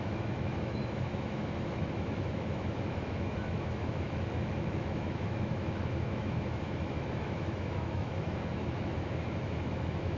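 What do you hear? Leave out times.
Cummins ISL9 inline-six diesel engine of a NABI 40-SFW transit bus running at a steady speed, heard from inside the bus, with a steady low drone and road noise over it.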